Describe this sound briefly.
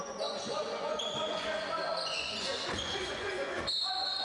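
Basketball game in a gymnasium: a ball bouncing on the hardwood court, sneakers squeaking in short high squeals, and players and onlookers calling out, all echoing in the large hall.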